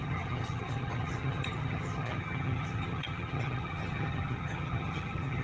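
Steady low background hum of a room, with two light clicks about a second and a half apart as wooden chopsticks tap the small ceramic side-dish bowls.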